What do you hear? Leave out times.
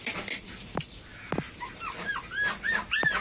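Young puppies whimpering.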